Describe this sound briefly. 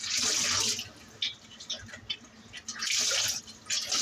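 Washing up at a kitchen sink: the tap runs in short spurts of splashing water.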